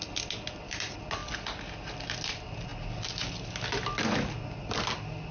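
Dried chiles being snapped, stemmed and torn apart by hand and dropped into a glass blender jar: a string of dry crackles and light clicks, with a louder crunch a little after three and a half seconds in.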